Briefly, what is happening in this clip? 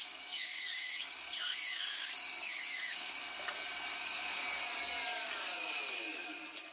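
Chinese mini lathe running with a steady motor and gear whine.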